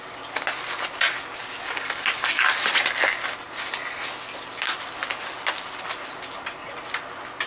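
Handling noises: a few sharp snaps and clicks, the loudest about a second in, and a short rustle about two and a half seconds in, as a disposable glove is pulled on and things are handled at the worktable.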